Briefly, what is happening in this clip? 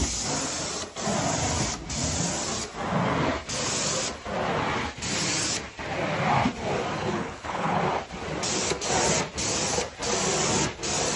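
Carpet-cleaning work.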